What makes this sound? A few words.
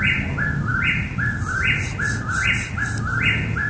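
whip-poor-will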